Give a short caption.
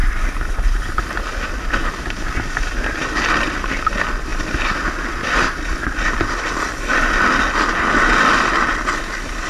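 Steady hiss and scrape of snow under a rider sliding down a ski slope, swelling and fading with the turns, mixed with wind rushing past the microphone.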